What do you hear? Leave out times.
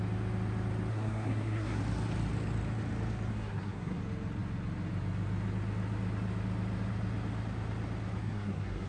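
Heavy diesel engine running steadily at an even speed.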